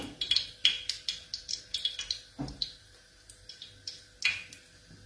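A wooden spoon stirring a small saucepan of artichoke cream as it cooks: scattered light clicks and ticks, a few a second, with one soft thump about two and a half seconds in.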